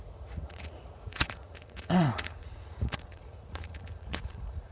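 Irregular sharp metallic clinks of a dog's chain leash and footsteps on a stony dirt track, over a low rumble of the phone microphone being carried. A short falling whine sounds about two seconds in.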